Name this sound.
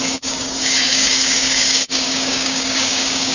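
frying meat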